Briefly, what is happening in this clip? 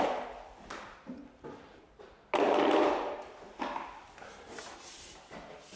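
Large speed skim blade on a roller pole drawn across a wet plaster skim coat on a ceiling, flattening it.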